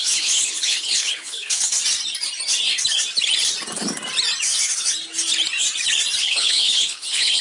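Lovebirds chattering without a break: a dense run of quick, high-pitched chirps and squeaks.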